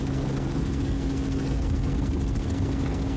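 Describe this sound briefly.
Helicopter in flight, its rotor and turbine engine making a steady drone with a deep rumble and a constant hum.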